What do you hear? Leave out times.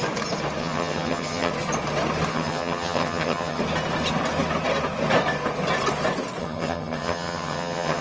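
Large Caterpillar crawler bulldozer's diesel engine working under load as its steel tracks climb onto and crush a car, with constant crunching, creaking and cracking of the car's body.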